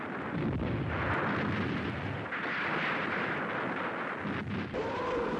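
Massed artillery barrage: guns firing and shells exploding in a dense, continuous rumble with repeated blasts. About four and a half seconds in, a wavering tone that rises and falls joins it.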